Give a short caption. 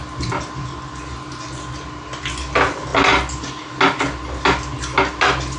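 Eating rice by hand from glass plates.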